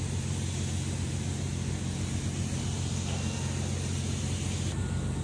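Steady, loud low drone of running machinery with a hiss above it; the hiss drops off abruptly about four and a half seconds in.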